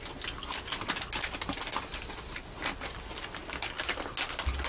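Close-up eating sounds: an irregular run of small clicks and smacks from chewing and from chopsticks working food in ration packs and metal trays, with a louder click and a brief low thump near the end.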